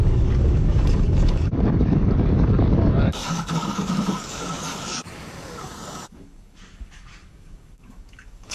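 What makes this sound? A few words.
wind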